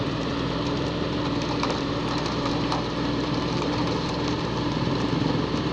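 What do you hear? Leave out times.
Concrete mixer truck's engine running steadily at raised revs to turn the drum while it discharges wet concrete down the chute.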